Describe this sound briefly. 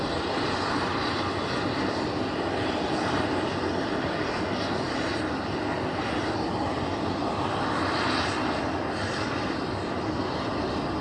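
Pratt & Whitney PT6A-50 turboprop engines of a de Havilland Dash 7 running at ground idle during the engine start-up sequence: a steady turbine whine and propeller noise.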